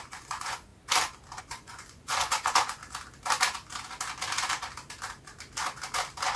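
Plastic Grilles II twisty-puzzle cube being turned by hand: a string of faint clicks and scrapes, a short burst every half second or so, as the faces and slices turn without catching.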